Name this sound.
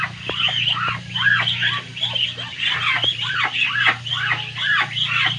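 duckling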